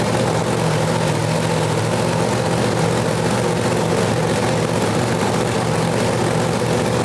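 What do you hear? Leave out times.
Drag-racing funny car's V8 engine with open zoomie headers running steadily at idle during a warm-up run of a newly installed engine.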